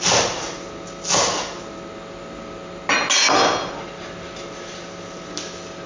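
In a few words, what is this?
kitchen knife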